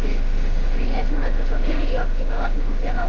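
A woman's voice speaking over a loud, steady low hum and background noise.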